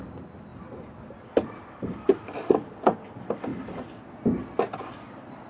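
Wooden hive frames clacking against each other and against the wooden hive box as they are lifted out and set back in: a string of sharp, irregular wooden knocks.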